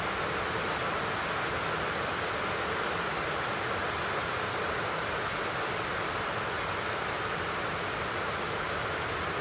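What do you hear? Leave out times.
Steady rain falling, an even noise without breaks or distinct drops.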